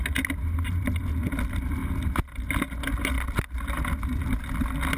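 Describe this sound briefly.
Mountain bike riding a dirt singletrack: steady rumble of wind and tyre noise on the bike-mounted camera's microphone, with frequent rattling clicks and knocks as the bike goes over bumps.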